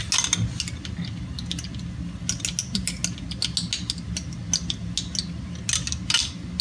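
Light clicks and ticks of a measuring spoon scooping mustard seeds from a small spice jar and knocking against it, with the seeds rattling, scattered irregularly over a low steady hum.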